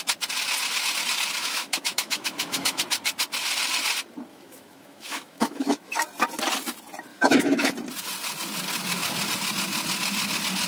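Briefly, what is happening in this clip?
Roasted peanuts rattling in a plastic colander shaken briskly to sift off their loose skins: a dense, rapid rattle.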